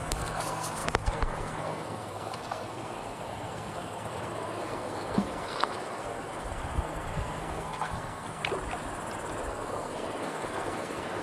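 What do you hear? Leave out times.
Shallow creek water running steadily over rapids.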